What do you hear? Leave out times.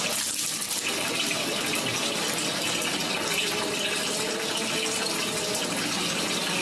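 Water gushing and splashing steadily as spring water is poured from a plastic jug over a person's head.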